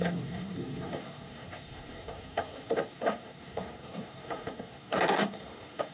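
Wooden spatula stirring diced vegetables in a non-stick frying pan, with scattered scrapes and taps over a light sizzle. A little after five seconds in comes a loud, quick clatter of about four knocks.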